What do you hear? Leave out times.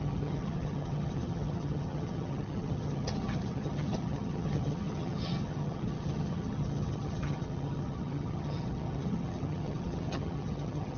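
Steady low rumble of a car's engine and tyres on wet concrete road, heard from inside the moving car, with a few faint ticks.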